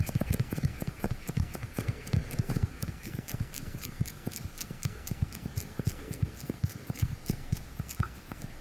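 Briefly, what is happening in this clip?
Fingertips coated with the sticky resin of a yōkai kemuri toy, pressed together and pulled apart again and again right at a dummy head's ear: a soft, continuous, irregular crackle of tiny sticky clicks.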